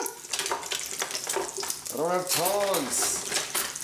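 Food sizzling in a frying pan, with the clicks and scrapes of kitchen utensils against pans and dishes. Four short squeaky tones rise and fall in pitch, one at the start, two in the middle and one near the end.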